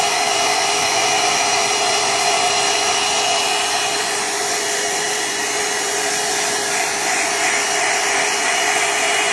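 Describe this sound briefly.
Hair dryer switched on and blowing steadily to dry a watercolour wash, with a steady whine over the rush of air.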